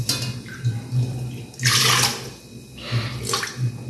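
Water poured cup by cup into the empty metal inner pot of an electric rice cooker, splashing in three short pours.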